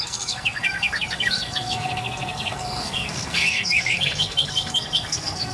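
Several songbirds singing together, a busy mix of quick sweeping whistles and rapid repeated chirps, over a steady background hiss; it all stops abruptly at the end.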